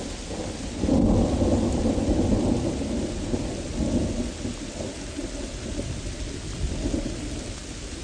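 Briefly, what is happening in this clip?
Thunder rolling over steady rain.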